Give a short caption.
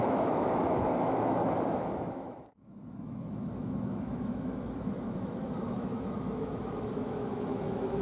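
Subway electric train accelerating along an underground platform: wheel and running rumble.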